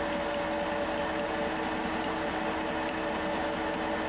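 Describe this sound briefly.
Metal lathe taking a turning cut on bar stock under power feed at about ten thousandths per revolution: a steady whine of several even tones from the running machine over the noise of the tool cutting.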